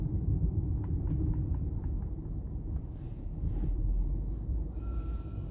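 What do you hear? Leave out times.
Steady low road and engine rumble heard inside a moving car's cabin.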